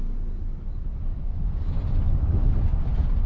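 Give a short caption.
Intercity coach's diesel engine running with a low, steady rumble inside the cabin.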